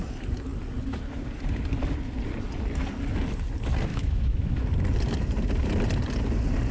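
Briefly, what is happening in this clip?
Kona Honzo ST hardtail mountain bike coasting down a dirt trail: knobby tyres rumbling over the dirt and the rear hub's freewheel ticking.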